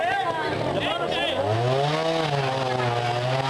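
Trials motorcycle engine revving: its note climbs over about a second, peaks, then holds steady at the higher pitch. Onlookers talk over the first part.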